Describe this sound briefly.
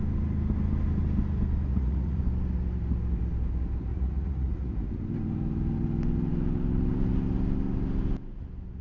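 Motorcycle engine running under way.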